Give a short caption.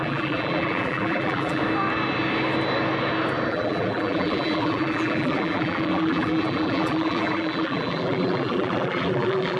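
Jet engines of a Boeing 767-300 freighter running at taxi power as it rolls past.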